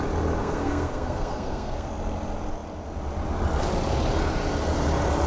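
Motorcycle engine running at highway cruising speed under heavy wind rush on the rider's microphone, with a steady low rumble.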